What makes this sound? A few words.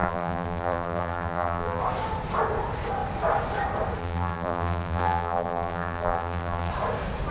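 animal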